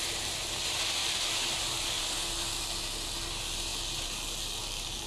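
Potato cubes frying in hot oil with turmeric: a steady sizzling hiss that slowly fades, with a faint steady hum beneath.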